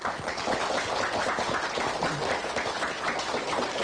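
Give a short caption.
Audience applauding.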